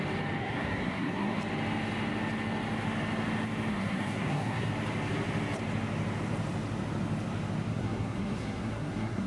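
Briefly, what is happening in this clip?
WEIMA WL 5 single-rotor wood shredder running with a steady mechanical hum.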